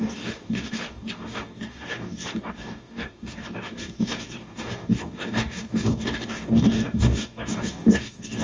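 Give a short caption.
Charcoal pencil scratching on drawing paper in many short, quick strokes, some louder than others.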